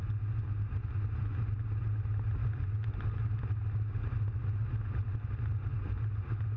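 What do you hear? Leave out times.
Soviet AT-S artillery tractor on the move, its 39-litre V12 diesel engine running at a steady pace, heard inside the cab as a loud, steady, deep drone.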